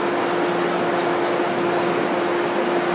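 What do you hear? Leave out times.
A stopped trolley car's onboard equipment running with a steady hum and one constant tone over an even whir.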